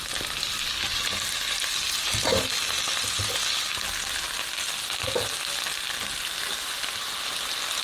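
Freshly washed, still-damp morel mushrooms sizzling in hot olive oil and butter in a cocotte pot. There is a steady frying hiss, with two brief clatters about two and a half and five and a half seconds in.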